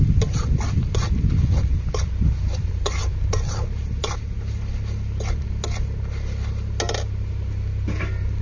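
Spatula scraping and knocking against a kadai at irregular moments while frying spice masala of onion, ginger-garlic paste and ground spices is stirred in oil, with a low sizzle and a steady low hum underneath.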